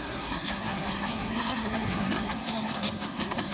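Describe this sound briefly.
Diesel engine of heavy earthmoving machinery running steadily under load, with scattered metallic clanks and rattles.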